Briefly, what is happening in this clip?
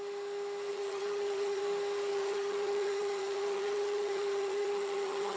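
DIY CNC router spindle whining at a steady high pitch over a steady rushing hiss.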